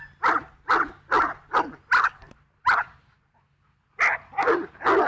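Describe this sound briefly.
Dogs barking.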